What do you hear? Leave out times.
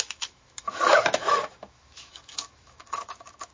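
Clicks, taps and plastic clatter as acrylic cutting plates, a metal snowflake die and glitter cardstock are handled on a hand-cranked Sizzix Big Shot die-cutting machine. The plate sandwich is cranked through the machine's rollers.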